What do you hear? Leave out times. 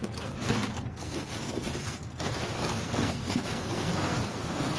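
Plastic bags crinkling and cardboard boxes scraping and bumping as bagged rubbish is rummaged through by hand, with a steady run of rustles and irregular knocks.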